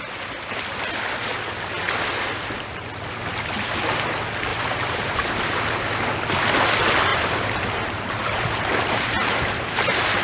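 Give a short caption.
Small waves washing on the shore, with wind on the microphone.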